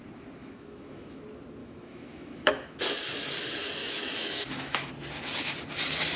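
An aerosol cleaner can sprayed through its red straw onto a greasy ball joint: a click, then a steady hiss lasting about a second and a half. It is followed by a rag rubbing and wiping the part.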